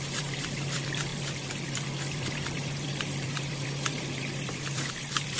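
A small mountain stream trickling steadily, with a low steady hum underneath and scattered light clicks.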